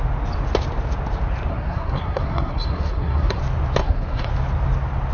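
Tennis rally: a sharp racket-on-ball strike about a second in, followed by a few more ball bounces and hits, over a steady low rumble.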